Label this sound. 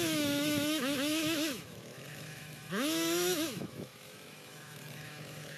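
chainsaw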